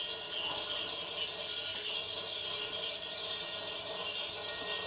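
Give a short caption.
Orbeez water beads skittering on a very hot steel plate, a steady high sizzling hiss as they jump on their own steam: the Leidenfrost effect.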